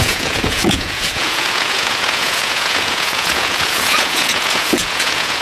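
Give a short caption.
Steady rain falling, with a few sharp knocks and thumps from things being handled in the car's back seat.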